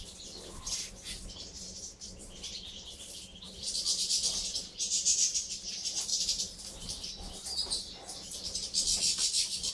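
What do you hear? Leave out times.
A flock of European goldfinches twittering and chattering at a feeding spot.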